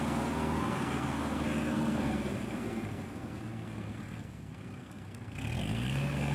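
Kubota L5018 tractor's four-cylinder diesel engine working under load with a rotary tiller in a wet paddy; the revs sag about halfway through and climb again near the end.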